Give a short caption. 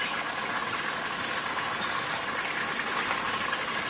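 Steady, high-pitched drone of insects, with small scattered chirps and ticks over it.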